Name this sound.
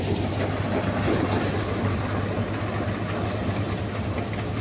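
thresher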